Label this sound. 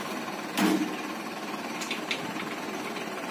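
dump truck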